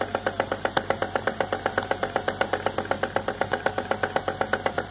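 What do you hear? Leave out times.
Model Ringbom Stirling hot-air engine running steadily.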